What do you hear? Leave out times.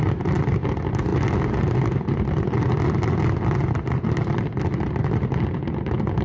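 Fireworks display: shells bursting in rapid, overlapping bangs with crackle.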